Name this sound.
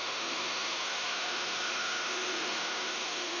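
power tools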